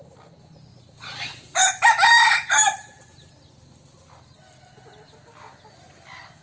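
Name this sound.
rooster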